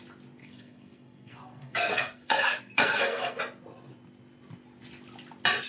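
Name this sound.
pots and pans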